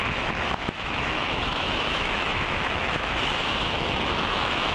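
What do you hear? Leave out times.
Wind rushing over the microphone of a model airplane's onboard camera in flight: a steady, unpitched rush that grows gradually louder as the plane comes down.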